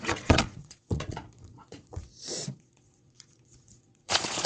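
Plastic bubble wrap being crinkled and pulled off by hand around a boxed baseball. The crinkling stops for a few seconds, then starts again near the end.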